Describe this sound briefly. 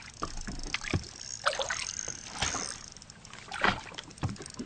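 Lake water slapping against a bass boat's hull in irregular knocks and splashes, with a hooked smallmouth bass splashing at the surface beside the boat, over a steady low rumble.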